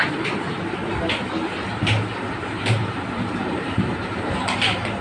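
A toddler playing with toys on a tiled floor: a handful of short, irregular taps and knocks over a steady background hum.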